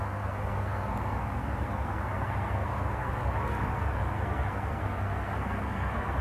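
Steady distant engine rumble with a low hum underneath, holding level throughout.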